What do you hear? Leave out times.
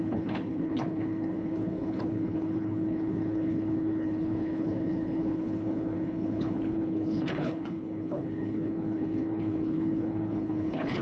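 Excavator engine running steadily while the machine picks through barn debris.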